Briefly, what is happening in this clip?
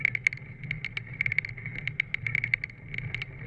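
Bicycle riding uphill, heard from a camera mounted on the handlebars: a steady hum of tyres on the coarse road, with frequent small irregular clicks and knocks throughout.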